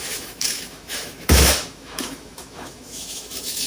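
Seasoning faintly shaken onto raw burger patties, with one short, deep thump about one and a half seconds in as a box of coarse salt is set down on a granite countertop.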